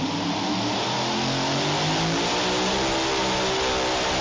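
Modified pulling tractor's twin supercharged V8 engines revving up as it launches under load, the pitch climbing steadily for about three seconds and then holding high at full throttle.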